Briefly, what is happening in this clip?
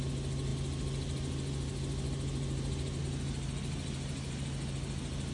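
Small helicopter in flight, heard from inside the cabin: a loud, steady drone of engine and rotor with a constant low hum.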